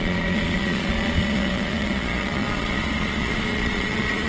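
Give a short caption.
Race car engine heard from inside the stripped cockpit, running under load with its pitch slowly climbing.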